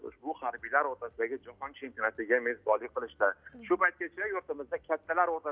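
A man talking continuously over a telephone line, his voice narrow-band and thin.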